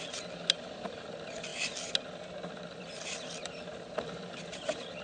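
Steady rolling noise and rattle picked up by a camera on a moving bicycle, with a few sharp clicks scattered through.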